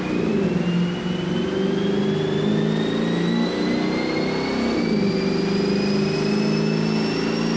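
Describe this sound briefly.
Lexus GS F's 5.0-litre V8 making a fourth-gear pull on a chassis dyno through an aftermarket catback exhaust, with a deep tone. The revs climb slowly.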